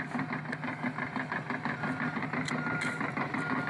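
Hitachi 350 excavator's diesel engine running as the machine travels forward, with a rapid, regular clatter from its steel tracks and a faint high whine that comes and goes. A couple of sharp clanks about three seconds in.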